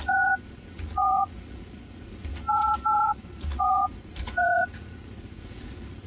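Telephone touch-tone keypad tones: seven short two-note beeps at uneven intervals as a number is dialed on a phone line, stopping after about five seconds.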